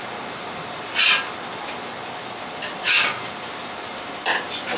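Spatula scraping and tapping on a flat-top griddle as pancakes are lifted and turned: two short scrapes about two seconds apart, then two sharp clicks near the end.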